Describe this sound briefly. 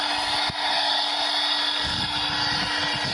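Electric irrigation pump motor at a farm well running steadily, with a constant hum over a noisy whir.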